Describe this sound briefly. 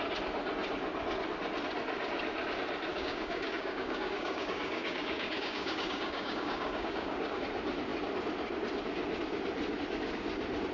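Steam locomotive 5917, a NSWGR 59 class 2-8-2, working a train toward the listener.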